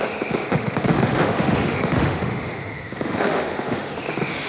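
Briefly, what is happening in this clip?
Mascletà firecrackers going off in a dense, continuous barrage of rapid cracks and bangs.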